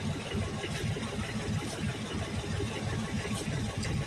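Outrigger fishing boat's engine running steadily under way, a low rapid throb, heard on board.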